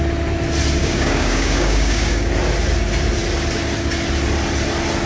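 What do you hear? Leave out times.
A bucket truck's engine running steadily.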